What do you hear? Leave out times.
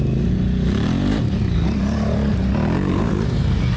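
Adventure motorcycle's engine revving up and down over and over as it is ridden, over a steady low rumble.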